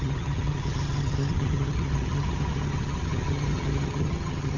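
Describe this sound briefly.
A heavy-duty rotator tow truck's diesel engine running steadily under load, driving the hydraulic winch on a recovery cable.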